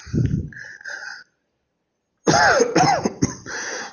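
A man coughing in a voice message: small throat sounds early, then two or three loud coughs about two and a half seconds in.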